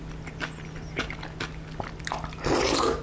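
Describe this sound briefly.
Close-up slurping of kongguksu noodles from cold soy-milk broth.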